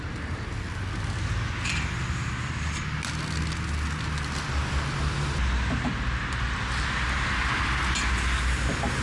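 Inline skate wheels rolling on pavement, a steady rumbling hiss that swells near the end, with three sharp clacks of skates striking the ground or an obstacle.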